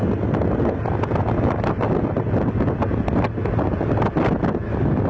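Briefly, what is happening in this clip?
Loud wind buffeting the microphone over the steady low drone of a boat's engine.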